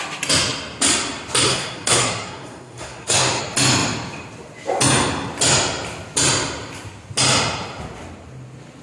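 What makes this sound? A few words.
knocking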